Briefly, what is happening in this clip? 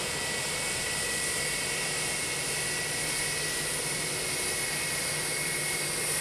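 Jet airliner engines running steadily at high power on the runway, with a high whine over a low hum.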